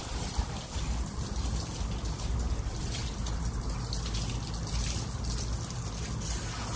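Water from a garden hose trickling and splashing steadily onto a dog's coat and the tiles, over a steady low rumble.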